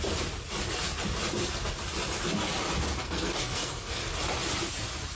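Soft rustling and a few light, irregular taps and knocks as yarn skeins are handed up and set onto shelves.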